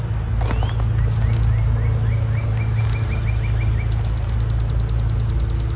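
Honey bees humming steadily around an open hive as a frame covered in bees is held up. A bird sings through it: a rising whistle, then a run of short rising notes that speed up, ending in a fast high trill.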